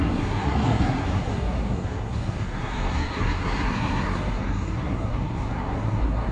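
City street traffic: car, minibus and heavy truck engines running and passing close, with a swell of rushing noise about three and a half seconds in.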